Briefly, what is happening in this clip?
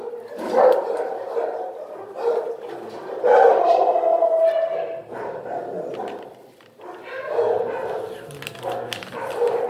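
Many shelter dogs barking at once in a kennel block, a dense, continuous din, with a few drawn-out higher calls rising above it.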